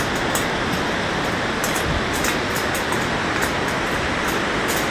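Steady rushing noise with an uneven low rumble, like wind buffeting the microphone, overlaid by sharp irregular clicks of footsteps and trekking-pole tips on the steel grating of a suspension footbridge.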